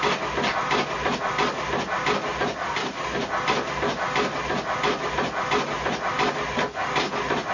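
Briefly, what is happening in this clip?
HP DeskJet Plus 4120 inkjet printer printing a page: the print carriage shuttles back and forth and the paper feeds through, giving a steady mechanical whirring.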